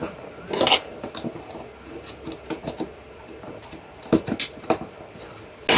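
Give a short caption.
Handling and opening a small cardboard box: its adhesive tape being cut, and irregular clicks, taps and scrapes of the box being turned and its flaps worked open.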